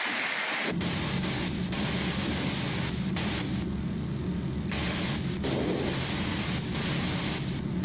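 Steady rushing air noise on a Boeing 777-300ER flight deck during the approach. About half a second in, a low hum joins the hiss.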